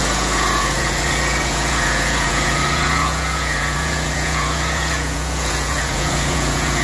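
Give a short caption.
Vermeer SC362 stump cutter running steadily, its cutter wheel grinding into a tree stump and throwing wood chips.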